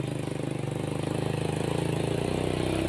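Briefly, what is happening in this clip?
Small step-through motorcycle engine working hard up a steep dirt slope, growing steadily louder as it approaches.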